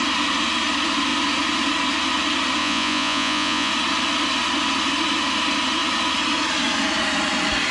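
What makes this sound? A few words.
bidet spray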